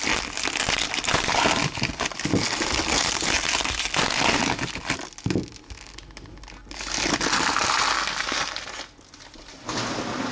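Trading-card pack wrappers crinkling and tearing as they are ripped open by hand, dense and crackly for the first five seconds, then quieter, with one more stretch of crinkling about seven seconds in.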